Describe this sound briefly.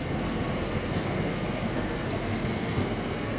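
Long freight train of open box wagons rolling past, the steel wheels rumbling and clattering on the rails in a steady, unbroken din.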